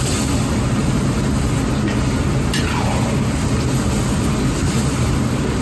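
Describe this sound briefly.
Steady rushing noise of a gas wok burner under a wok of boiling sauce, with a few sharp clicks of a metal ladle against the wok as the spaghetti is stirred.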